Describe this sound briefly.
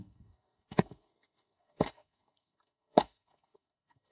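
Hatchet chopping dead, weathered wood.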